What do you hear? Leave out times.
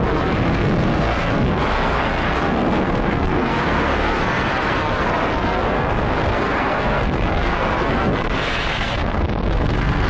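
Go-kart engine running at racing speed through the corners, heavily mixed with wind buffeting on the onboard microphone; loud and steady throughout.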